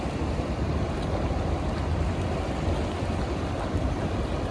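Steady rushing of a fast-flowing river running high, swollen with rainwater and dam-released water.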